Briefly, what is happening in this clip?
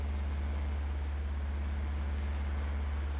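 A steady, deep low drone with a faint hiss above it, unchanging throughout.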